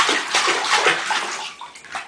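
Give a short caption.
A one-year-old splashing bathwater with his hands.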